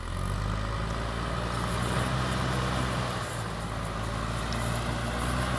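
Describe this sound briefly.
JCB 3DX backhoe loader's diesel engine running as the machine pushes and levels soil with its front bucket, the engine note rising and falling as it works.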